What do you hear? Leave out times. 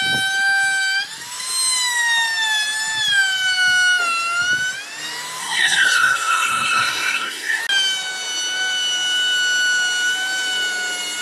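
Compact electric trim router running with a high whine. Its pitch drops and holds lower while the bit cuts along the edge of a hardwood tabletop, and rises again when the bit runs free, several times over.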